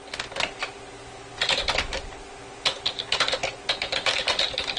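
Typing on a computer keyboard, a few quick runs of keystrokes with short pauses between them.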